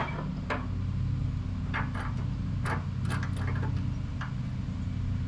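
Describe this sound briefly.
Wood-Mizer LX25 sawmill engine idling steadily.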